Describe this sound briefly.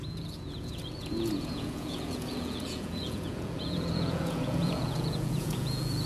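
A group of young chicks peeping: a continuous run of short, high-pitched cheeps overlapping one another, over a low steady hum.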